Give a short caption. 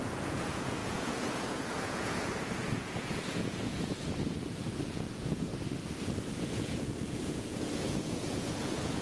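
Black Sea surf breaking onto a beach.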